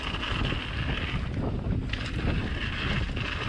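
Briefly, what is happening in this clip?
Wind rushing over the microphone and mountain bike tyres rolling fast over a dirt trail, growing steadily louder as speed builds on a descent.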